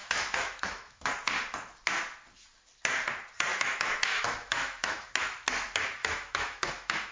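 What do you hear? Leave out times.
A toddler's hard-soled shoes clacking on a hardwood and tile floor as the child walks.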